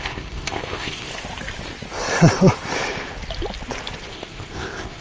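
Water splashing as a hooked silver carp is scooped into a landing net and lifted from the water. One loud double splash comes about halfway through, with small splashes and clicks around it.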